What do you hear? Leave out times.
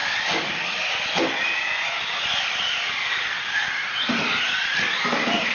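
A pack of radio-controlled UTVs racing on a concrete floor: several electric motors whining at once, their pitch rising and falling with the throttle, with short knocks scattered through as the trucks hit ramps, land and bump.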